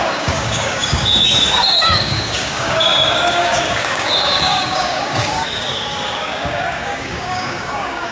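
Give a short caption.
Indoor gym during a volleyball match: sneakers squeaking on the hardwood court, volleyballs being hit and bouncing with sharp smacks, over indistinct voices of players and spectators echoing in a large hall.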